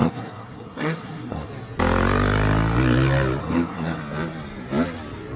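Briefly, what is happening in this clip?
Dirt bike engines revving and accelerating, their pitch rising and falling with the throttle.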